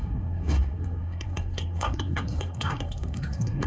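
Green tea poured from a glass bottle into a nonstick frying pan, dribbling and dripping onto the pan in a run of small ticks, with a soft knock about a second in. The liquid is added to warm grilled eel fillets in the pan.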